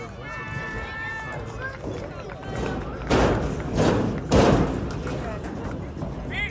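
People's voices shouting, one drawn-out call about half a second in and more calls near the end. About halfway through come three loud thuds about half a second apart.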